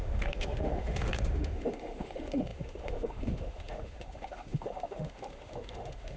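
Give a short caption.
Muffled underwater sound picked up by a GoPro camera in its waterproof housing: water sloshing and bubbling, with scattered clicks and knocks.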